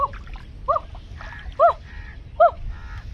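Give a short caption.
An animal calling.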